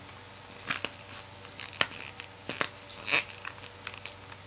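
A plastic Air-Tite coin capsule turned and handled in the fingers: scattered light clicks and brief scrapes, the sharpest click about two seconds in and a louder scrape about a second later.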